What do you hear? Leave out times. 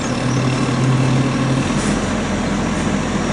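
Garbage truck's engine running as it draws to a stop.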